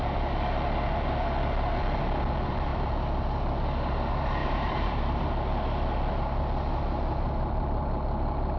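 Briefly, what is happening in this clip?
1999 International DT466E inline-six turbodiesel engine idling steadily, heard close up at the open engine bay.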